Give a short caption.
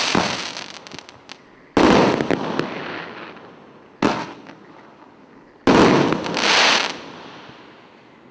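Consumer firework cake with 25 and 30 mm tubes firing shot after shot.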